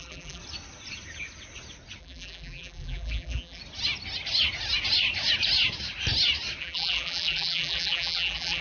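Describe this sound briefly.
Jungle bush quail calling: a rapid, high chattering chorus in two long runs.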